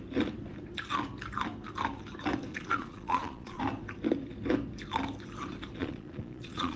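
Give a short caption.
A person biting and chewing hard clear ice.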